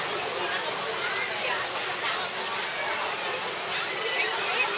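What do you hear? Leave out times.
Mixed chatter and children's voices from many bathers in a swimming pool, over steady water sloshing and splashing.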